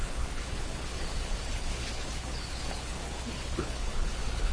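Outdoor ambience: a steady low background hum and hiss, with a few faint, short falling bird chirps.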